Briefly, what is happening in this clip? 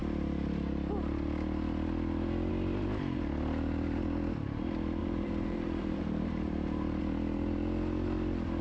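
Yamaha WR450F's single-cylinder four-stroke engine running as the dirt bike is ridden along a rough gravel track, its pitch rising and falling gently with the throttle. A few brief knocks from the rough ground break in now and then.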